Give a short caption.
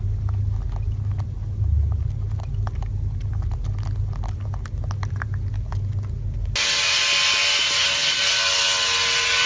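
Handheld hair dryer running steadily, a loud rush of air with a steady motor whine.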